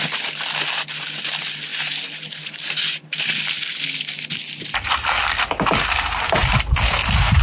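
Thin aluminium foil crinkling and crackling as it is folded and crimped around a smoked beef chuck roll. About halfway through, duller handling knocks join the crinkling.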